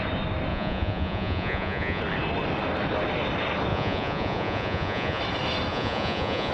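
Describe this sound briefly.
Twin GE90 turbofans of a Boeing 777 freighter on final approach with gear down, a steady, loud jet roar as the aircraft comes close.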